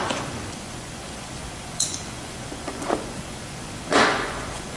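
Sharp plastic snaps and clicks as parking-sensor parts and harness clips are pushed into a plastic bumper cover: a loud snap at the start and another about four seconds in, each ringing briefly in the hollow cover, with two quieter clicks between.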